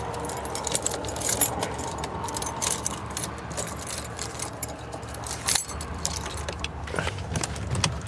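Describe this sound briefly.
A bunch of keys jangling and clicking as keys are fumbled at the ignition, trying to find the one that fits.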